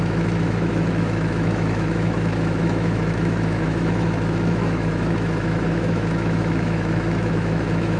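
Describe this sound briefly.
Massey Ferguson 265 tractor's three-cylinder Perkins diesel engine running at a steady speed as it drives along powering a mounted field sprayer.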